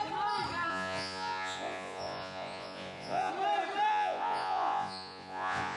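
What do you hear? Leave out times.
A basketball being dribbled on a hardwood gym floor, with voices calling out and echoing around the gym.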